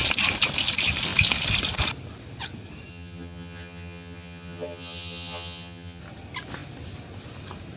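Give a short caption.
Tilapia pieces frying in hot oil in a large iron wok: a loud, steady sizzle with a couple of sharp clicks.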